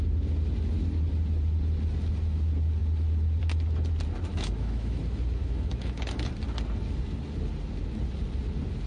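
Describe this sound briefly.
Steady low rumble of a car's engine and tyres heard from inside the cabin while driving in the rain, with scattered sharp taps of raindrops hitting the windshield and roof.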